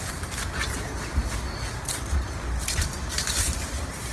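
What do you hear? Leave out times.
Low rumble of wind and handling on a phone microphone, with a few soft taps.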